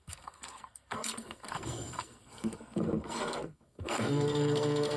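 A few clicks and handling sounds, then about four seconds in the electric die cutting and embossing machine's motor starts: a steady, noisy hum that pulses a couple of times a second as it rolls the embossing folder sandwich through.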